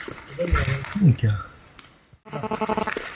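Short non-word vocal sounds from a person: a falling-pitch exclamation about half a second in, and a held, wavering tone near the end.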